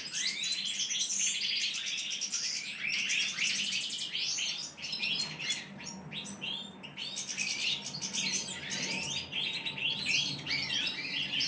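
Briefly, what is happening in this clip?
European goldfinch singing: a continuous, fast stream of twittering chirps and trills that runs without a break.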